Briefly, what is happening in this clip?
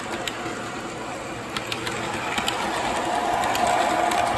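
MTH O-scale R62A subway model train running, with a steady rolling noise and scattered light clicks.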